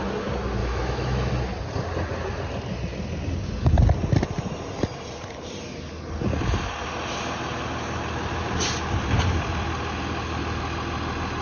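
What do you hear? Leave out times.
Diesel engine of a side-loading garbage truck running.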